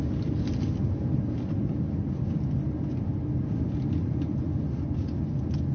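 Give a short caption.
Car driving steadily, its engine and tyre noise a low, even rumble heard from inside the cabin, with a few faint ticks here and there.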